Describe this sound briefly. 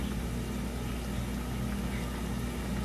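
Steady low hum and faint hiss of the stove heating a large pot of fish cake soup as it comes up to a simmer.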